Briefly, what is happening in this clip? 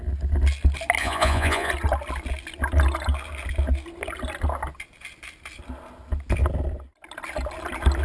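Muffled water sloshing and rumble heard through a submerged camera, coming and going in surges with short breaks between.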